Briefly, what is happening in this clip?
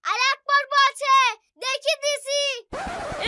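A child's high-pitched voice speaking rapidly and emphatically in short phrases.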